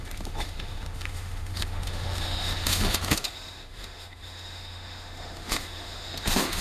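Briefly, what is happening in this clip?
Mountain bike rolling over a dirt trail, picked up by a camera mounted on the front of the bike: a steady low rumble of wind and vibration with the bike rattling and knocking over the ground.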